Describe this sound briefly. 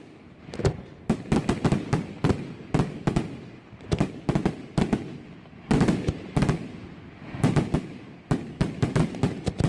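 Italian aerial fireworks display.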